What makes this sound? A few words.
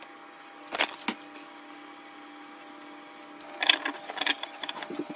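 food handling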